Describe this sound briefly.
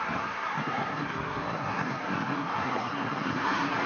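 Distant freight train led by diesel locomotives approaching, a steady noise slowly growing louder.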